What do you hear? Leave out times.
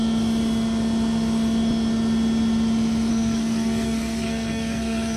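Machinery running steadily: a loud, constant drone with a strong steady hum and several fixed higher tones over a noisy rush.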